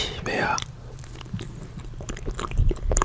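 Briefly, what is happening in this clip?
Close-miked chewing of a soft layered biscuit cake.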